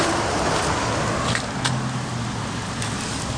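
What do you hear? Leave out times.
Street traffic.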